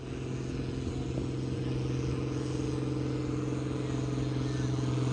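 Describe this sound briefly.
John Deere diesel tractor engine running flat out under heavy load as it drags a weight-transfer sled down the pulling track, a steady, even drone.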